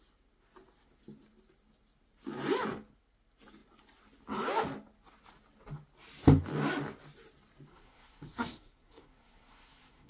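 Zipper of a fabric-covered hard-shell carrying case being pulled open in a series of short zips, with a thump about six seconds in and a longer, softer zip near the end.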